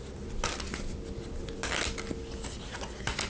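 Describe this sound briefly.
A deck of tarot cards being shuffled by hand: irregular soft slaps and riffles, spaced out, some sharper than others.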